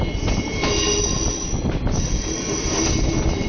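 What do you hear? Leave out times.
Passenger coaches of a steam-hauled train running through a curve, heard from an open coach window. The wheels squeal in high-pitched screeches that come and go over the steady rumble and clatter of the carriages on the rails.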